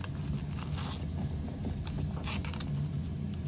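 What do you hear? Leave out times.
Sheet of origami paper being folded and creased by hand: scattered short crinkles, scrapes and taps at an irregular pace, over a steady low hum.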